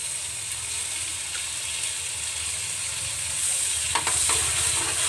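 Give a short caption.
Margarine melting and sizzling steadily in very hot oil in a wok, stirred with a spatula.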